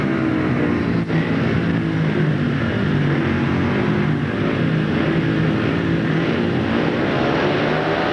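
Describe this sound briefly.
Several speedway motorcycles, each with a 500cc single-cylinder methanol-burning engine, revving at the starting gate; their pitches rise and fall against one another.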